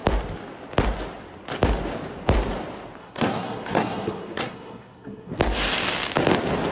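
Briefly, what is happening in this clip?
Aerial fireworks bursting in the sky.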